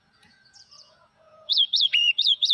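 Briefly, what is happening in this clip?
Red-whiskered bulbul singing in a repeated pattern.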